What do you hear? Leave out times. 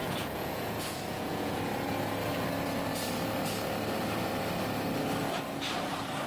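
Plasser & Theurer track maintenance machine working.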